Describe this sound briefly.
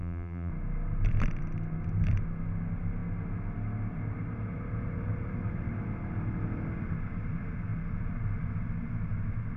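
Audi R8's 4.2-litre naturally aspirated V8 heard from inside the cabin while driving.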